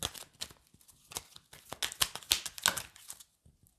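A deck of tarot cards shuffled by hand: a quick run of soft card clicks and flutters that stops about three and a half seconds in.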